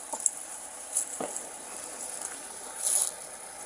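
Clothing rustling, with a few light clicks and rattles, during a hand search of a person's clothes. There is a short burst of louder rustling about three seconds in.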